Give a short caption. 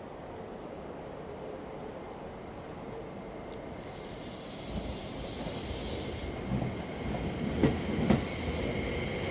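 A three-car JR West 271 series electric multiple unit pulling away.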